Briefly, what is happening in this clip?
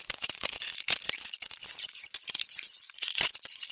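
Many light, quick clicks and rattles of small items such as coffee pods and their boxes being handled and set down on a glass-topped table.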